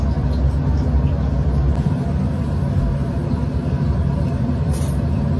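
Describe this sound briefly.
A steady low hum.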